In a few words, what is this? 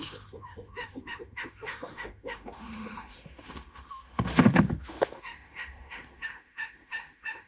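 chicken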